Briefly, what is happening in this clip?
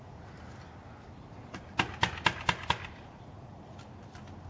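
Sharp knocks or taps.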